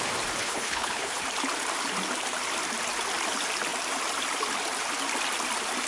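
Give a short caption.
The South Fork Skokomish River flowing: a steady rush of moving water.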